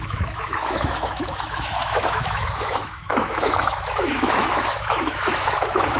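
Water splashing, sloshing and dripping as a wet cast net is gathered up and lifted out of shallow water.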